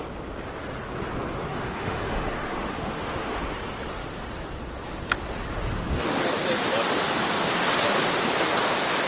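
Rough surf washing and breaking against jetty rocks, with wind buffeting the microphone. There is one sharp click about halfway through, and soon after the wash turns abruptly to a brighter hiss with less low rumble.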